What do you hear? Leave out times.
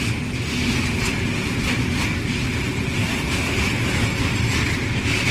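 Long rake of Eaos open freight wagons rolling past at close range: a steady rumble of wheels on the rails with a thin, high squeal from the wheels.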